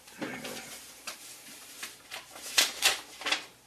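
Sharp small clicks and taps of a plastic buffer-light unit being handled and pressed onto model railway track, about five of them spread through the second half, after a brief low voice sound near the start.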